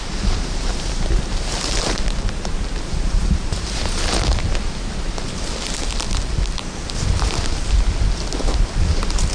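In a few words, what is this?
rustling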